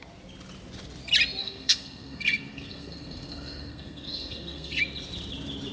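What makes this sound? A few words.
caged birds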